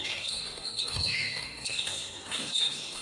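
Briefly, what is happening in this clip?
Table tennis rally: the ball clicks off the bats and the table in quick succession, with high squeaks from shoes on the sports hall floor.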